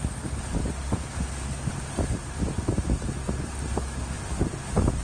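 Outboard motor of a small boat running at speed, a steady low hum under wind noise, with frequent irregular short thumps.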